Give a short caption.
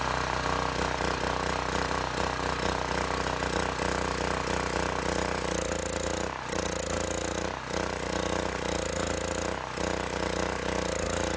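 Predator 4000 generator's 212cc single-cylinder engine running on choke.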